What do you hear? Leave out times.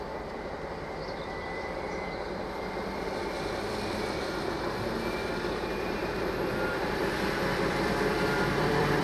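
ZSSK class 754 diesel locomotive hauling a passenger train.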